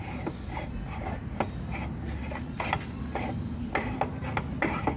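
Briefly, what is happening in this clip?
Gritty scraping and rubbing of candy being forced through a metal meat grinder's cutting plate, with many small clicks of metal parts.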